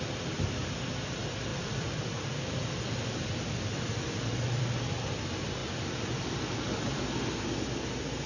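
NGR S:GRAN plastics recycling line running, shredding and extruding geotextile mat into pellets: a steady, loud machinery rush with a hissing top and a low hum underneath.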